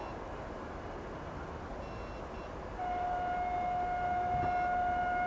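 A diesel locomotive's horn, the approaching TEP70, sounds one steady high note for nearly three seconds, starting about halfway through. Faint short beeps repeat every second or two underneath.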